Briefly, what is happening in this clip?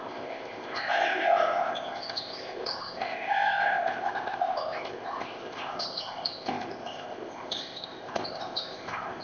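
A basketball being dribbled on a hardwood gym floor, with repeated knocks echoing in a large gym, while players and spectators shout.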